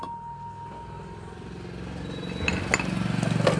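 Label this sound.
vehicle engine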